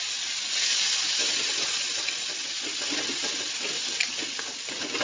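Wet ground masala paste (fried onion, ginger, garlic and tomato blended in a mixer) sizzling in hot oil in a kadai: a loud, steady hiss that eases slowly toward the end, with a few light scrapes of a wooden spatula as it is stirred.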